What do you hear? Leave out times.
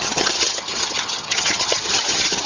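Thin, flimsy clear plastic bag crinkling and crackling continuously as hands work it open close to the microphone.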